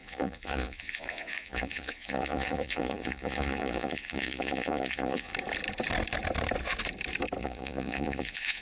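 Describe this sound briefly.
Water gurgling and sloshing around an underwater camera.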